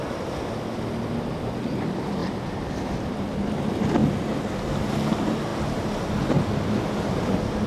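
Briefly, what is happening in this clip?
Rough surf and wind buffeting the microphone, over the steady running of a Grady-White center-console boat's twin outboard motors as it pounds through the chop, with a few sharp splashes.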